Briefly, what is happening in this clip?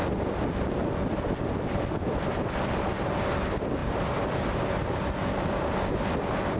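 Honda CBR motorcycle engine running at a steady cruising speed under a heavy rush of wind on the microphone.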